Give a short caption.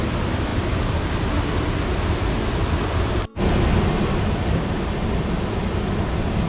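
Running Eagle Falls pouring out of a cave opening in the cliff into a pool, a steady rush of falling water.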